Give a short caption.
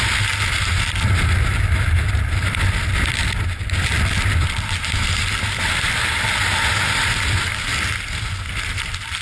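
Blizzard wind gusting across a helmet camera's microphone.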